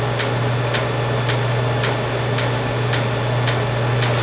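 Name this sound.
hum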